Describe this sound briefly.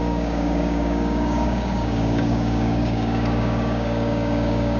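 Kobelco SK17SR mini excavator's diesel engine running steadily at working revs while the arm and bucket dig, heard close from the operator's seat.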